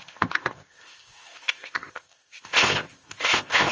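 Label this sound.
cordless drill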